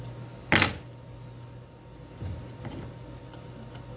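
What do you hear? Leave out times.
Steel wrenches clinking against a CNC router spindle's collet nut as the router bit is loosened and taken out.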